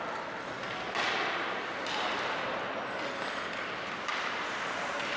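Sharp knocks and thuds of play over a steady background din. The loudest knock comes just over a second in, with others about two seconds and just over four seconds in.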